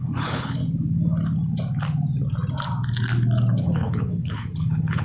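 Close-up eating sounds: a person chewing with wet mouth sounds and repeated crisp crunches, biting into fried gram-flour fritters and a raw green chilli. A steady low hum runs underneath.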